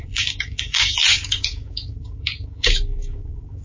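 Hands handling a small plastic charger and its coiled black power cable: a quick run of small clicks and crinkles, a dull knock about two and a half seconds in as a piece is set on the table, then a few light ticks near the end.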